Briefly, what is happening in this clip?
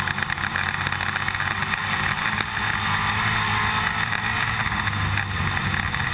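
IMCA stock car's V8 engine running steadily at a reduced caution-lap pace, heard from inside the cockpit, over a constant rattle from inside the car.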